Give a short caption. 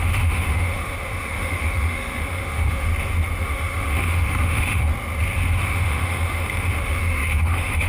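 Motorcycle ridden at steady speed on a gravel road: the engine runs under heavy wind buffeting on the microphone, with a rushing noise that rises and falls.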